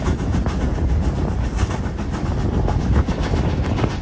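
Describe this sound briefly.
Steam-hauled passenger train behind BR Standard Class 5 No. 73082 Camelot running along the line, heard from a carriage: steady, even rumble of wheels on rails.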